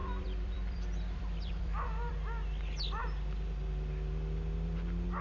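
Birds calling in short chirps and falling whistles over a steady low rumble with a few faint held tones.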